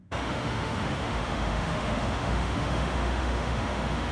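Rain and city street traffic: a steady wash of noise that starts abruptly about a third of a second in, with a low rumble of passing vehicles beneath it.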